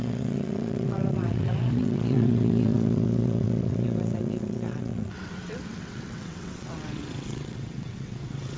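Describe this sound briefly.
An engine running with a steady drone.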